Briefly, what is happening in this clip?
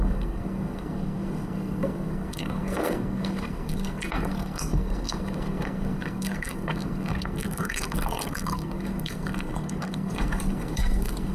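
Close-miked mouth sounds of a person biting and chewing a large Korean dumpling (mandu), wet and irregular.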